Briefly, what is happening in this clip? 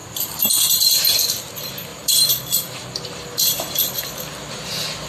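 Small bell on a cat's collar jingling as the cat moves, in four short bursts.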